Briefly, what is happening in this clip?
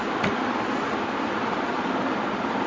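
Steady rushing background noise at an even level throughout, with a few faint ticks.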